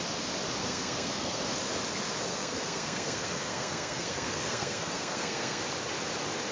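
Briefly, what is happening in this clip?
Whitewater rapids rushing over rocks: a steady, loud wash of water noise that stays even throughout.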